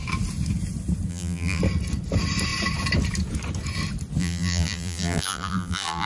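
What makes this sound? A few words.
beer can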